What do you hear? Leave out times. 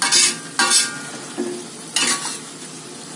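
Water spinach stir-frying in a metal wok with a steady sizzle, while a metal spatula scrapes the pan and strikes its rim in irregular, ringing clanks.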